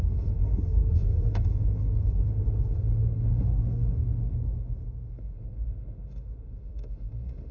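Steady low rumble of a vehicle driving on a gravel road, heard from inside the cab: engine and tyre noise, easing off a little in the second half.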